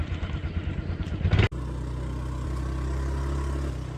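Motor scooter engine revving unevenly as it labours up a dirt track, with a loud rush about one and a half seconds in. The sound then cuts sharply to the scooter's engine running steadily while it is ridden, heard from the back seat.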